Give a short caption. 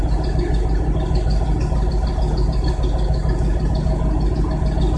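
A vehicle engine idling steadily close by, a constant low rumble.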